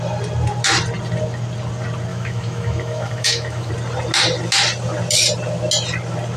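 Metal ladle scraping and clinking against the side of an aluminium wok while a chicken broth is stirred: one stroke about a second in, then five close together in the second half. A low steady hum runs underneath.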